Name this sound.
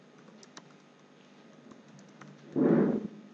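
computer keyboard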